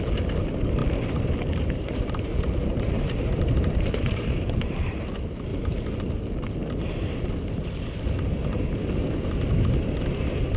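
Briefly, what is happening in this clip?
Mountain bike rolling fast along a rocky dirt singletrack, heard through a bike-mounted camera: a steady low rumble of wind and tyre noise.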